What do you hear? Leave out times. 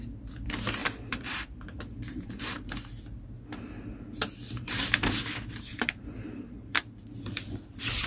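A sheet of origami paper being folded and creased by hand. It crinkles and rustles.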